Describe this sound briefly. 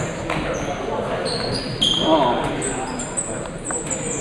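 Indistinct voices of players and spectators in a gym, with many short sneaker squeaks on the hardwood court and a few thuds.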